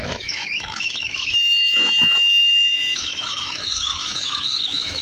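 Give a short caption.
Wind buffeting the microphone over the Honda CB Shine's single-cylinder engine as the motorcycle accelerates at speed.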